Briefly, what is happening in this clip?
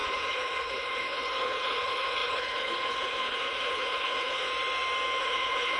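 Weather radio receiver picking up an alert through heavy static: a few faint short data chirps and clicks.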